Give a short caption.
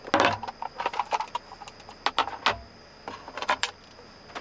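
Small clicks, taps and rustles of food packaging and containers being handled on a table.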